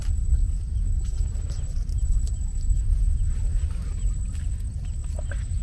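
Wind rumbling on the microphone, with a faint steady high whine and a few soft clicks and rustles as a mud crab is handled and tied up.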